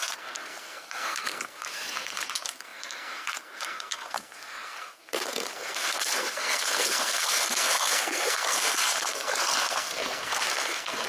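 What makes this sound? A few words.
wading footsteps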